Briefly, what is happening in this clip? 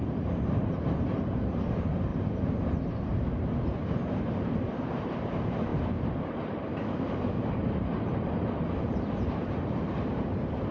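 Passenger train cars rolling across a steel truss railway bridge.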